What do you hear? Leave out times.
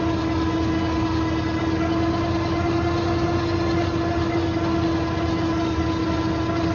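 IMT 533 tractor's three-cylinder diesel running steadily under load while driving a Panex AGM flail mulcher through grass, with a steady high whining tone over the engine's rumble.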